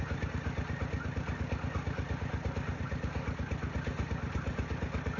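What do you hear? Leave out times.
Engine of a street oil-press machine running steadily.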